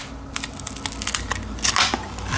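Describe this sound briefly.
Adhesive crackling and peeling as the glued glass back cover of a Huawei P Smart Z is pulled away from the frame, with scattered small clicks and taps of the cover and plastic opening card.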